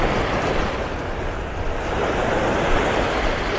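Small Gulf of Mexico waves breaking and washing up a sandy beach in a steady surf hiss, with wind rumbling on the microphone.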